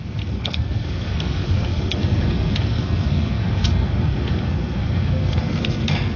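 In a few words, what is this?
car wash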